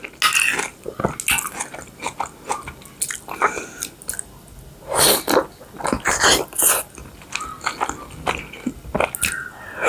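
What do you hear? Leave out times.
Close-miked eating sounds: biting into and chewing soft boiled beef khinkali dumplings, a run of irregular wet mouth clicks and smacks.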